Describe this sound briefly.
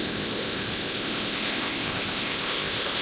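Garden hose spray nozzle jetting water onto freshly poured exposed-aggregate concrete in a steady hiss, washing off the sugar-retarded surface paste to bare the stones.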